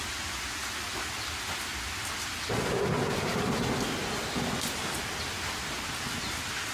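Thunderstorm sound: steady rain, with a sudden clap of thunder about two and a half seconds in that rumbles and fades over the next two seconds.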